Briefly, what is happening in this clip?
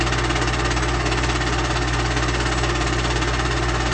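Film projector running during the transfer of a silent home-movie reel: a steady, unbroken mechanical whirr with a low hum underneath.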